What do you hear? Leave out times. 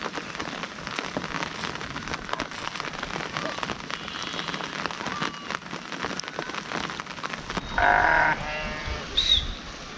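Steady rain falling.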